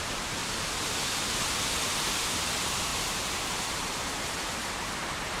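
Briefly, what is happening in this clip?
Thunderstorm noise.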